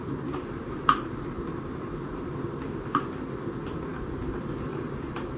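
Screwdriver driving an M4 screw into a pistol grip: a few light, sharp clicks of the tool on the screw, the loudest about a second in and another about three seconds in, over a steady low background hum.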